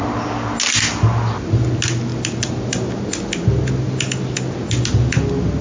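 Minolta α-9 film SLR's control dial being turned, giving a run of quick, irregular detent clicks as the shutter speed is stepped up to 1/12000. A louder handling rustle of the camera comes about half a second in.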